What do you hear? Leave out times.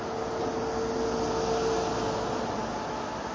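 Hydraulic excavator working.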